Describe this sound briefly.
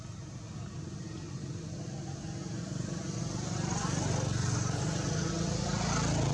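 A motor vehicle's engine passing by.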